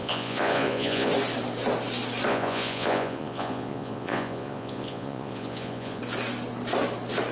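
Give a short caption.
Knife chopping vegetables on a cutting board.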